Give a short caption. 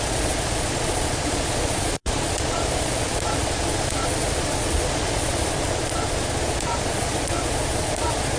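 Phone keypad being dialed.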